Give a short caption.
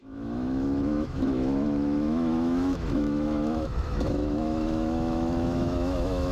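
2005 Gas Gas EC 250 two-stroke enduro engine under way, revving up and down, its pitch climbing again and again as it accelerates through the gears.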